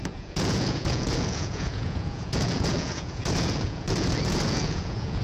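Fireworks display: aerial shells bursting in loud booms, the first about half a second in, then three more in quick succession between about two and a half and four seconds in, each trailing off.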